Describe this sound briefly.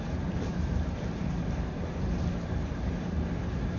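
Steady low background hum and rumble of the room.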